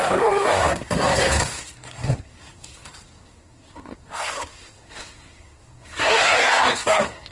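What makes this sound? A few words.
zipper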